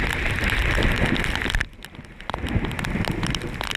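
Torrential rain, a dense hiss, with raindrops striking the camera close up as sharp clicks. The hiss drops away abruptly about two seconds in, leaving scattered drop hits.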